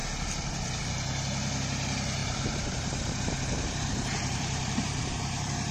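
John Deere 5045D tractor's three-cylinder diesel engine running steadily under load, driving a Maschio 54-blade puddling rotary tiller that churns the flooded paddy mud and water.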